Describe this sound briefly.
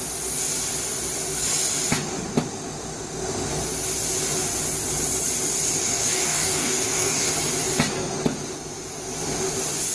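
Laser die-board cutting machine running as it cuts plywood: a steady hiss with a low hum, broken by a few sharp clicks, after which the hiss briefly thins out.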